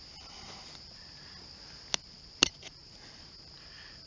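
Steady high insect chorus. Around the middle, two sharp clicks about half a second apart, the second the louder, with a faint third just after: a hand-made metal digger striking stones while loosening hard, rocky soil around a ginseng root.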